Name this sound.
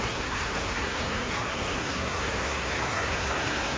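water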